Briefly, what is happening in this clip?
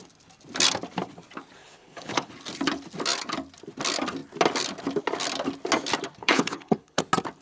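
Socket ratchet wrench clicking in quick runs of sharp ticks as half-inch bolts are backed out of a rusted steel lawnmower deck.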